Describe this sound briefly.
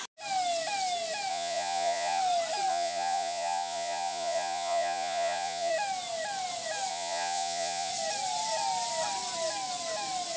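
Emergency-vehicle siren sounding a fast, evenly repeating falling yelp.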